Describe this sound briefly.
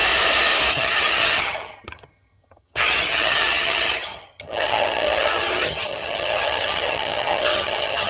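A few light knocks and taps of wood being handled.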